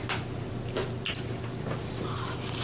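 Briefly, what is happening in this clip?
Close-up eating sounds: a handful of short, sharp wet clicks and smacks from a fork on the plate and from the mouth as she eats greens and gravy-covered food, over a faint steady hum.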